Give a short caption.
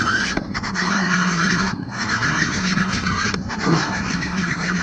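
Bow-mounted electric trolling motor running with a steady low hum, over a faint hiss.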